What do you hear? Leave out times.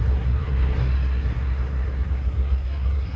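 Outdoor ambience.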